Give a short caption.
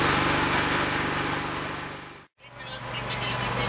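A motor engine runs steadily with a low, even hum.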